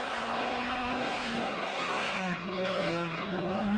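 Hyundai i20 R5 rally car's 1.6-litre turbocharged four-cylinder engine running hard under load as the car drives past. The pitch dips briefly about two and a half seconds in, then holds with small rises and falls.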